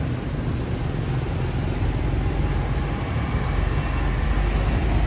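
Street traffic with an open-top double-decker bus passing close among motorbikes. The bus's low engine rumble grows steadily louder as it nears.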